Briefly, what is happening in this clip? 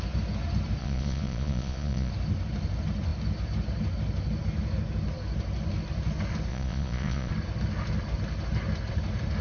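Off-road competition 4WD engine running at a steady low idle.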